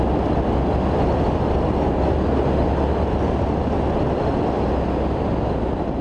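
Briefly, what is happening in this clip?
Car driving at steady speed, heard from inside the cabin: a low engine drone under dense road and wind noise, the engine note changing pitch a couple of times.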